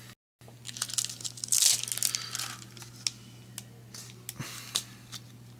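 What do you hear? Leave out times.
Foil baseball card pack being torn open and crinkled.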